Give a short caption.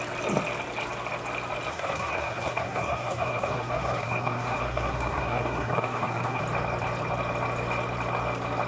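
Aquarium filtration running: water steadily splashing and trickling, over the low, even hum of a pump.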